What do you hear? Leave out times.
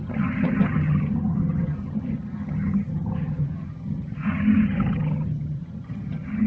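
Buffalo calling.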